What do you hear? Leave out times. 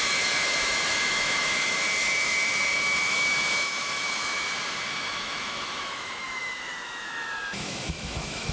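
Jet engines of Air Force One, a Boeing 707, running on the ground with a steady high whine.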